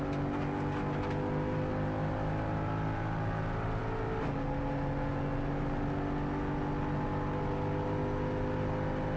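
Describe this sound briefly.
Mercedes-AMG GT4's twin-turbo V8 heard from inside the cockpit, accelerating up through the gears.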